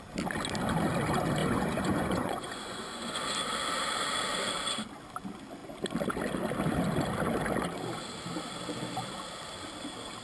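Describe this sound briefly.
Scuba diver breathing through a regulator underwater: a hissing inhale, a short pause.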